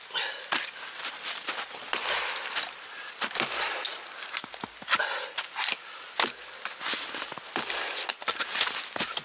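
Axe splitting cedar kindling on a maple chopping block: about a dozen sharp chops at uneven intervals.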